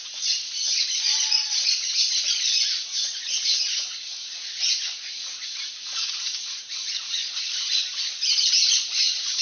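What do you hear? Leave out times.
Many small birds chirping and twittering steadily in a high register. Now and then another bird gives a short down-slurred whistled call.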